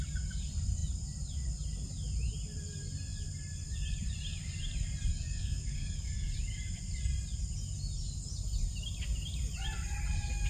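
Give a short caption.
Rooster crowing.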